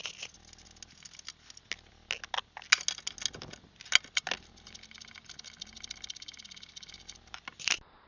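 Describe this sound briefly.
Irregular metallic clicks, clinks and rattles of a hand tool and loose flanged nuts as the four mushroom bolts holding a VW T4 seat base to the floor are undone and the nuts set down.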